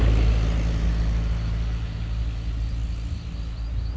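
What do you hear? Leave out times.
Engine and road noise of a moving car, a steady low rumble heard from inside the car.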